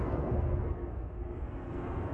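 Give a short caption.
An Airbus A350-1000's Rolls-Royce Trent XWB-97 turbofans at climb power as the airliner climbs overhead: a loud, steady jet roar with a faint hum running through it.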